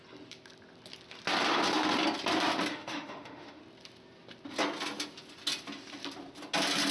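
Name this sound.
monitor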